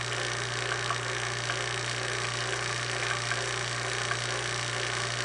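HVAC vacuum pump running steadily, a constant hum with a hiss over it, as it pulls a deep vacuum on a micron gauge down to around 100 microns. The fast pull-down is a sign the pump is in good shape.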